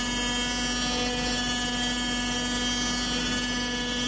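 Flatbed CNC die-cutting table running, a steady hum with a high whine from its motors and drives.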